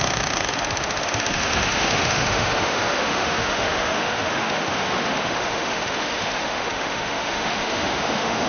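Surf washing on the beach with wind on the microphone: a steady rushing noise.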